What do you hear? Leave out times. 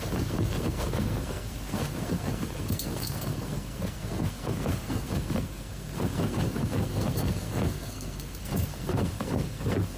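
A kitten playing on a bed.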